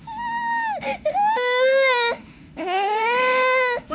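Baby crying in three wails, the middle one the loudest and the last rising then falling in pitch.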